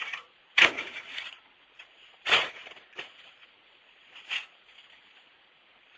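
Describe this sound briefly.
Scattered sharp crunches and clicks, singly and in quick clusters with pauses between, like snow being stepped on or disturbed.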